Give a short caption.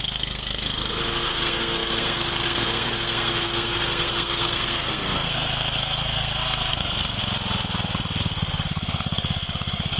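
Bolens riding lawn tractor engine running steadily.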